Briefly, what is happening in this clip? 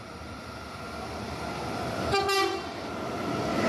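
Freight train of tank wagons running through the station at speed.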